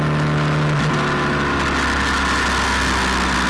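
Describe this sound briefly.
A motor vehicle's engine running at road speed under wind and road noise.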